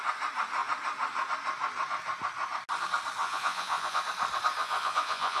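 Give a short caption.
Model steam locomotive chuffing as it gathers speed.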